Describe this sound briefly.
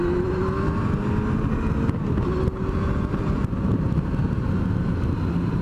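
Yamaha FZR sport bike's inline-four engine, heard from the rider's helmet.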